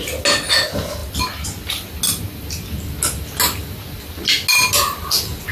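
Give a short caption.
Metal spoons and chopsticks clinking and scraping against ceramic bowls as two people eat soup, in many short irregular clicks.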